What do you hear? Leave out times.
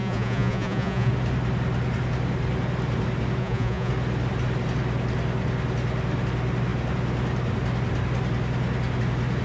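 Old Frick sawmill running steadily, its large circular head saw spinning free without cutting, a constant machine hum at an even level.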